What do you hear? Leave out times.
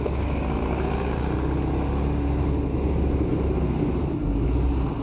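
Engines of cars driving slowly into a parking lot at low speed.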